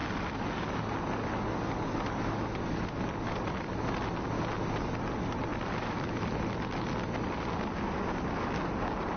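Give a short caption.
Wind rushing over the microphone of a moving motorcycle, with the engine's steady low hum underneath.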